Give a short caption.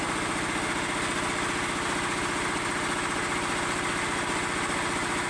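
Small stationary engine running steadily with a fast, even beat, driving a concrete mixer for making concrete blocks.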